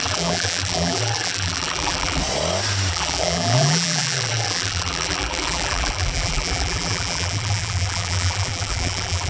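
1983 Ford Ranger's carbureted engine revved up and down in several short blips, the biggest about three and a half seconds in, then settling to a steady idle. The seller says it runs rich, which he puts down to the carburetor or a valve.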